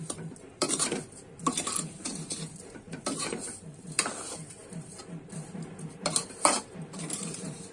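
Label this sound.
spatula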